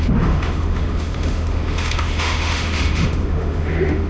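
Outdoor market background: a steady low rumble, a single sharp thump about a third of a second in, and rustling, crinkling noise around the middle.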